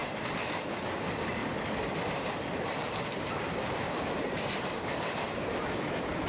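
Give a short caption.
BNSF piggyback freight train's flatcars, loaded with semi trailers, rolling past with a loud, steady rumble and irregular clacking of steel wheels over the rail joints, with a faint high wheel squeal now and then.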